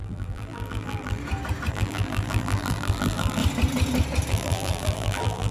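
An engine running with a fast, even chugging beat, growing louder around the middle.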